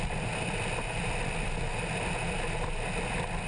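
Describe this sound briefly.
Road and tyre rumble with chassis rattle from an engineless soapbox racer (bob-car) coasting downhill at speed, heard through a camera mounted on the cart.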